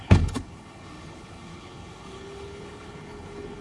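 City street traffic noise with one loud, sudden thump about a third of a second in, followed by a weaker knock, and a faint steady hum in the second half.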